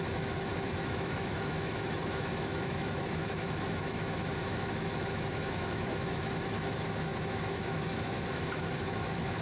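Diesel-electric locomotive G514 idling at a standstill, heard from inside its cab: a steady engine drone with a constant hum running through it.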